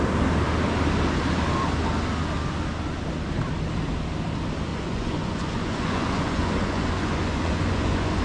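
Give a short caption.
Small waves breaking and washing up a sandy beach.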